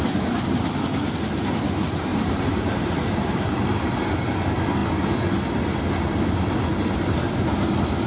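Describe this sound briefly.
Florida East Coast freight cars (covered hoppers and open hoppers) rolling slowly past: a steady rumble and clatter of steel wheels on the rails.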